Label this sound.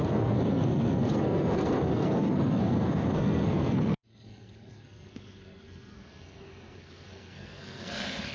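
car wind noise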